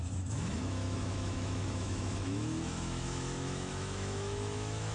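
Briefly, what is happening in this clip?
The 850 hp 1968 Firebird drag car's engine heard from inside the cabin: a loud low idle.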